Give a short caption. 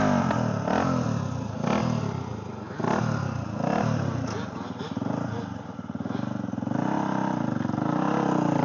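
Dirt bike engine revving hard close by, in repeated rising and falling bursts.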